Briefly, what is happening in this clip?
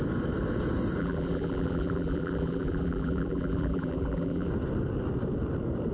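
Twin-cylinder racing motorcycle engine running hard, its pitch rising and falling as it accelerates and shifts, under a constant heavy rush of noise.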